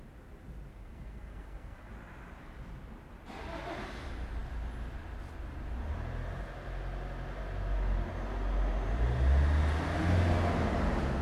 Gohlis-Süd, Leipzig, Deutschland - gate of premises of neue musik leipzig
The recording was made within the framework of a workshop about sound ecology of the class for sound art at Neue Musik Leipzig. Passing by cars, bycicles, people. A sack barrow, steps. Neue Musik Leipzig - Studio für Digitale Klanggestaltung.